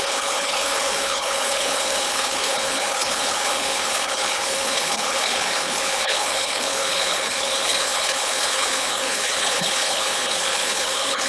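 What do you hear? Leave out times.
Electric power scraper running, its blade scraping the cast-iron slideway of a surface grinder's saddle to flatten the worn, high spots.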